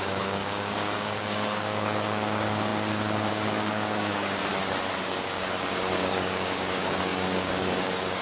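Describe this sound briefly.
Gyroplane engine and propeller running in low flight under heavy wind rush on a camera mounted on the airframe.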